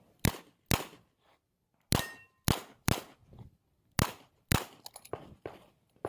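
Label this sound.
revolver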